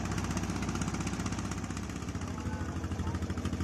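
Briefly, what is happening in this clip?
A small boat's engine running steadily with a fast, even beat.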